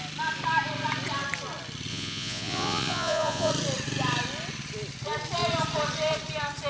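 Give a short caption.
People talking, their words indistinct, with a few light clicks.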